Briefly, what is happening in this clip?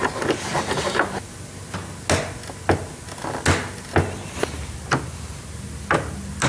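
Small torque wrench with a Torx bit tightening the T30 screws in a motorcycle fairing's speaker well to 25 inch-pounds. A run of soft, rapid ratchet ticks comes first.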